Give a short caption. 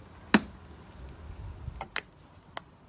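Plastic motor-oil bottles being handled.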